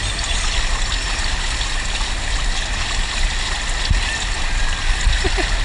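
Steady hiss and trickle of water at an outdoor swimming pool, with a couple of soft low thumps about four and five seconds in.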